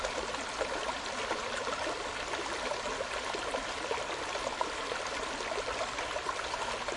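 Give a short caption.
Steady rushing and trickling of a flowing stream, running on evenly without a break.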